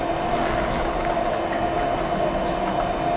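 A steady droning hum: two held tones over a faint even hiss, unchanging throughout.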